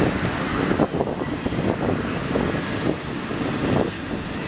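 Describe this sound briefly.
Double-stack intermodal freight cars rolling past: a steady rumble of steel wheels on rail with repeated clacks over the rail joints.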